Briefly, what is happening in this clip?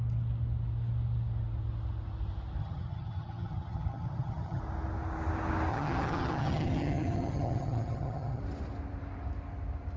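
ALCO diesel locomotives of a freight train running past.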